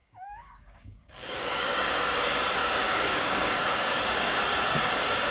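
Hair dryer switched on about a second in, rising within half a second to a steady rush of blowing air.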